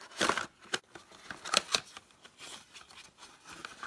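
Cardboard packaging being handled: the black cardboard insert rubs and scrapes against the box as it is pulled out, in a series of short rustles.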